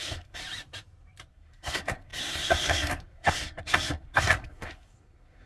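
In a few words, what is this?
drill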